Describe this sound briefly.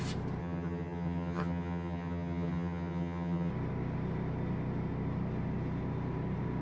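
A steady low machine hum with a few even pitched tones, running unchanged throughout.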